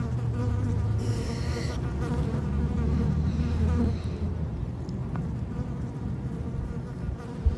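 A flying insect buzzing, its drone wavering in pitch as it circles, loudest for the first few seconds and fainter after. A short high chirp sounds about one and a half seconds in.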